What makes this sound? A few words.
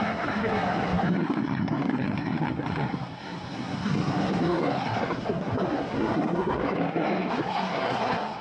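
wind noise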